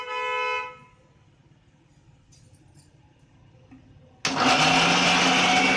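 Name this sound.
mixer grinder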